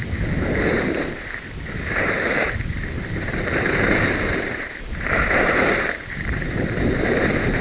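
Skis sliding and scraping over a groomed piste through a series of turns, a swell of hissing noise about every second and a half. Wind rumbles on the microphone throughout.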